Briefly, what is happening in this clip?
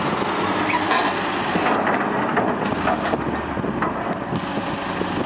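Diesel engines of a Caterpillar tracked excavator and John Deere crawler dozers running steadily under load, with a few scattered knocks. The engine sound changes abruptly a few times.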